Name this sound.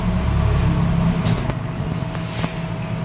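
vehicle engine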